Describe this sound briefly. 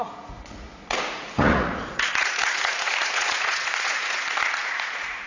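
Thuds of a wushu southern-staff (nangun) routine on the competition floor.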